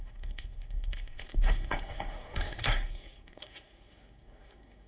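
Adhesive tape being handled and peeled: a run of small crackles and clicks with one sharper click about three seconds in, then it goes quiet.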